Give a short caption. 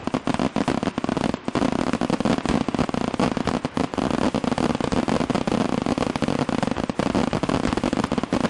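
Aerial fireworks shells bursting in rapid succession, with crackling.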